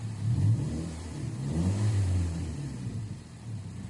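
Mazda MX-5 Miata's four-cylinder engine revved twice in place with no load, the pitch rising and falling each time and settling back toward idle near the end.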